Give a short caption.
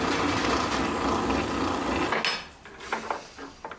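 Small metal lathe running, its chuck spinning a metal part, with a steady high whine.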